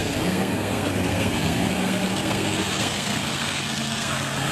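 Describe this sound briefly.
Several dirt-track pure stock race cars racing in a pack, their engines under hard throttle, rising and falling in pitch as the cars go around.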